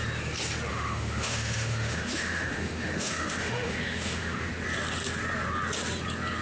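Crows cawing, short harsh calls repeating about once a second or so, over a background murmur of distant voices.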